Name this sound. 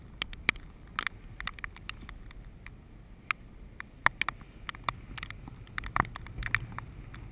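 rain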